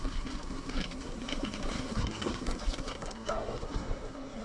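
Mountain bike rolling over a dirt trail, with tyre rumble and a steady irregular clatter of chain and frame over bumps. A steady hum joins about three and a half seconds in.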